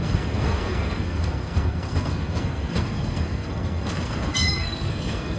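Double-stack container well cars of a freight train rolling past: a steady low rumble of steel wheels on rail with scattered clicks, and a brief high metallic squeal about four and a half seconds in.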